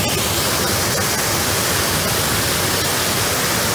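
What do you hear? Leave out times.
Steady rushing of water spilling over a small stone weir on a forest stream.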